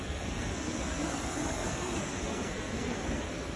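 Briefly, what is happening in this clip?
Steady rushing roar of a waterfall.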